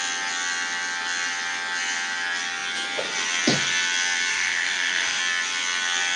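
Electric hair trimmer buzzing steadily as it takes small stray hairs off a man's scalp, with two light ticks about two and a half and three and a half seconds in.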